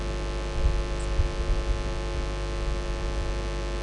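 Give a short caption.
Steady electrical mains hum with many overtones and a light hiss, carried through the mosque's microphone and recording chain.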